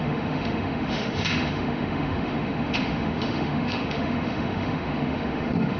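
Handling noises of an air conditioner circuit board and its wiring on a wooden workbench: a sharp click about one and a half seconds in, a few light ticks, and a heavier knock near the end, over a steady low background rumble.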